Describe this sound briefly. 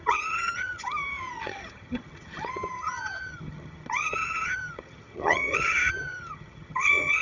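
Several oriental kittens mewing: a run of about a dozen high, thin calls, each rising and falling in pitch, some overlapping from more than one kitten.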